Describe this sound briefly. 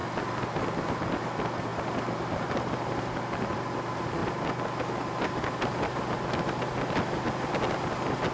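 Vehicle cruising at highway speed: a steady engine hum under loud road and wind noise, with wind buffeting and crackling on the microphone.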